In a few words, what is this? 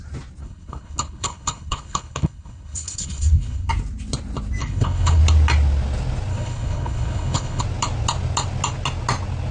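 pouring coffee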